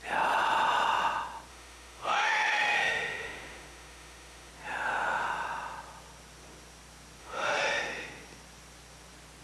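A man's slow, deep breaths into a lectern microphone: four audible breaths, in and out twice, the second the loudest, a long sighing out-breath.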